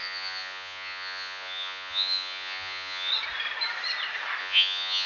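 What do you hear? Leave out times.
Birds chirping, many short high calls over a faint hiss.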